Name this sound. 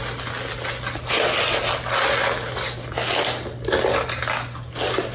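chewing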